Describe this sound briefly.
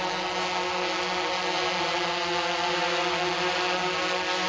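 Tarot X8 octocopter's eight motors and DJI 1552 propellers humming steadily in flight, a layered whine of several rotor tones that drift slightly up and down in pitch as the flight controller adjusts their speeds.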